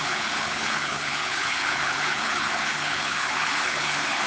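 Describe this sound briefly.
Ultrahigh-pressure 5-gallon bottle rinsing machine running: a steady hiss of water jets spraying inside the bottle over a low pump hum that drops in and out.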